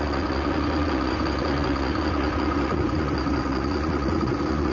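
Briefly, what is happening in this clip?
Vehicle engine running steadily, heard from inside the cab: an even drone with a constant hum.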